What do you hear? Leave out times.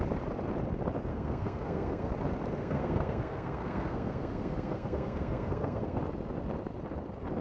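Kawasaki Ninja 500R (EX500) parallel-twin engine accelerating.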